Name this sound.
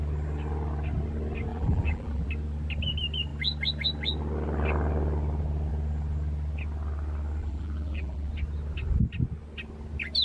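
light aircraft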